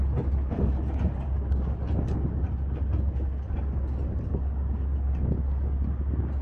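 Riding aboard a sightseeing tourist train: a steady low engine drone with irregular rattles and knocks from the moving carriage.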